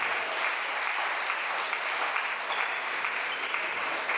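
Steady clapping of applause filling a sports hall. Near the end come a few short, high squeaks of sports shoes on the hall floor.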